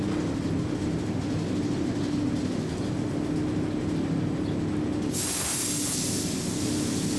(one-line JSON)
{"title": "Brinchang, Pahang, Malaysia - drone log 21/02/2013 a", "date": "2013-02-21 12:20:00", "description": "Sungai Palas, Boh Tea production factory, tea processing\n(zoom h2, build in mic)", "latitude": "4.52", "longitude": "101.41", "altitude": "1490", "timezone": "Asia/Kuala_Lumpur"}